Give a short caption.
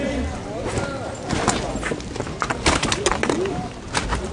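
Indistinct talking.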